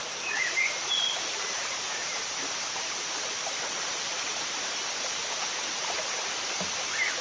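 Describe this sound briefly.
Steady rushing of water from the cascading tiers of Erawan Falls and the stream below them, with scattered short bird chirps through it.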